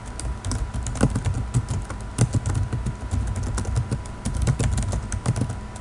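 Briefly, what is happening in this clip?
Typing on a computer keyboard.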